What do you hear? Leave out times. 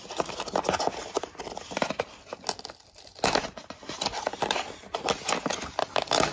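Paper and cardboard packaging crinkling and rustling as a braided USB-C to Lightning cable is worked out of its paper band and cardboard compartment, with sharp clicks and taps throughout.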